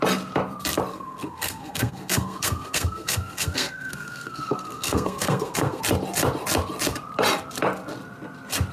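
Chef's knife slicing through Brussels sprouts and tapping the cutting board in quick, uneven strokes, about three a second. Behind it a siren wails slowly up and down.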